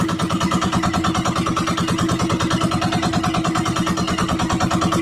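Motorized outrigger boat's engine running steadily while underway, a fast, even pulsing hum with no change in speed.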